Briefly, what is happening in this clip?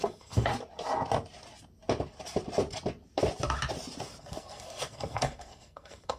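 Unboxing noises: a plastic toothbrush travel case and electric toothbrush handle knocking and scraping against a polystyrene foam insert, with irregular clicks and rustles.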